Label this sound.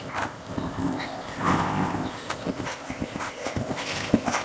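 horse hooves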